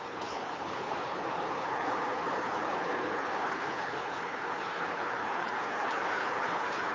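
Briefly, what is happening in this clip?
Freight cars rolling along the rails.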